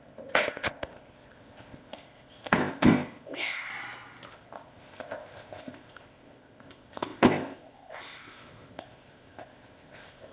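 Cardboard shipping box being ripped open by hand: loud sharp snaps of tape and flaps tearing loose about half a second, three seconds and seven and a half seconds in, each followed by a short stretch of rustling cardboard.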